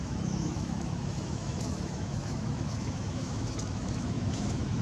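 Steady low rumbling background noise, even throughout, with a few faint high ticks.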